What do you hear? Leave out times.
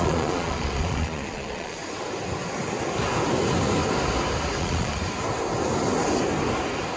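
Ocean surf: waves breaking and washing in.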